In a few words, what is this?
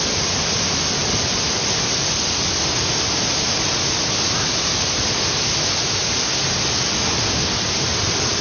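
floodwater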